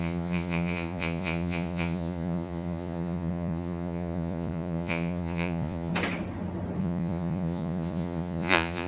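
Whiteboard duster rubbing marker off a whiteboard: a quick run of short back-and-forth wiping strokes, then a few single wipes, the last one near the end the loudest.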